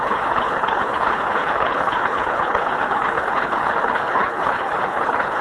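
Audience applauding steadily, a dense crackle of many hands clapping at once.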